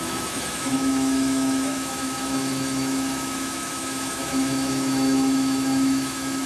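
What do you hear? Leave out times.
Five-axis CNC router machining a wooden workpiece on a rotary axis, its spindle running with a steady whine.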